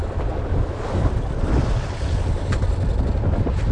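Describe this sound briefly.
Wind buffeting the microphone over the wash of waves against a fishing boat's hull at sea, a dense, steady rumble.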